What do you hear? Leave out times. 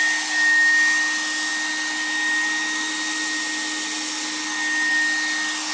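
Handheld hair dryer running steadily: a rush of air with a constant high whine. It swells and fades as it is moved back and forth over the front of a telescope tube.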